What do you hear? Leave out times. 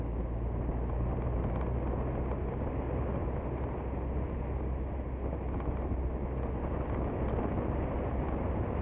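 A moving car's road noise picked up by a camera mounted on the outside of the car.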